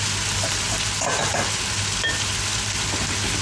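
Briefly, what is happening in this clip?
Glass noodles and pork belly sizzling in a wok, with a metal spatula scraping and knocking against the wok as they are tossed.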